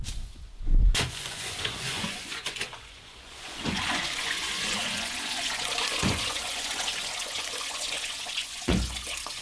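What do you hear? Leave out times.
Ice auger churning up water and slush through a hole in the ice, splashing into a bucket set over the hole.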